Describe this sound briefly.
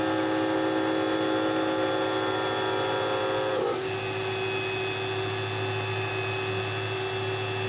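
The axis motors of a homemade X2 CNC machine whine with steady tones as the machine homes.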